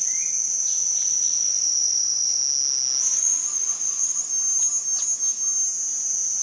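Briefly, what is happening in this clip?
Cicadas buzzing steadily at a high pitch.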